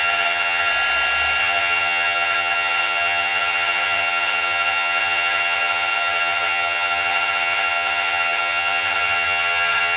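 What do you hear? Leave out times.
Heat gun blowing steadily: an even rush of air with a high whine over it, as it heats low-temperature solder to join rhinestone chain to a jump ring.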